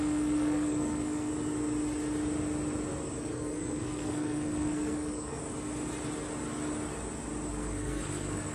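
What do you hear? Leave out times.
GM-3000 five-press cold-press oil machine running: its geared electric motors and screw presses give a steady mechanical drone with a held hum that swells and fades slightly, and a faint high whine above it.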